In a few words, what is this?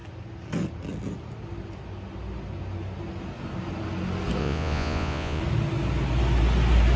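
traffic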